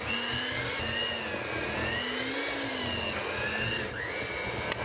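Steady whirring of an electric kitchen appliance's motor, its pitch wavering slowly up and down.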